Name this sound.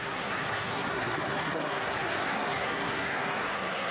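telehandler engine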